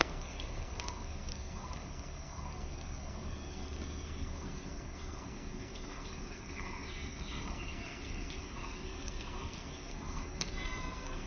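Cats eating: kittens lapping at a steel bowl, then a cat chewing dry kibble, with small wet clicks and crunches about twice a second. A few short high chirps sound in the background, and there are two sharp clicks, one near the start and one near the end.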